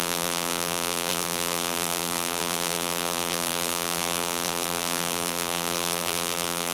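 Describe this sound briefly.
Steady rainfall: an even hiss of falling rain, unchanging throughout.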